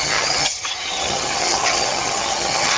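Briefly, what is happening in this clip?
Matteuzzi truck-tyre buffing machine spinning a tyre while its rasp grinds the old tread.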